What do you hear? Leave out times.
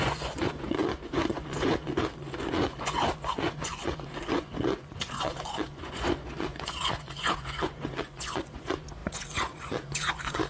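Crushed and shaved ice being bitten and chewed.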